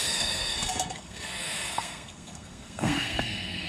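Water trickling from a stainless steel cup onto coffee grounds in a paper drip filter, in two spells: one at the start and another beginning with a soft knock about three seconds in.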